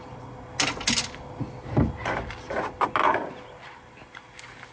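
Handling noises while camp food is prepared: a few sharp clicks about a second in, a dull thump about two seconds in, then rustling.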